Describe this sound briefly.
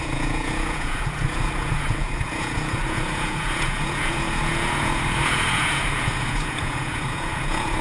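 Dirt bike engine riding single-track trail.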